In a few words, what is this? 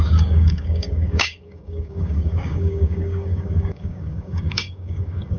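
electric screwdriver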